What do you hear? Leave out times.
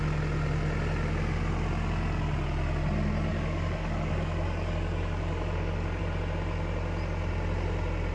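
Escorts Digmax backhoe loader's diesel engine running as the machine works its front loader bucket through loose soil.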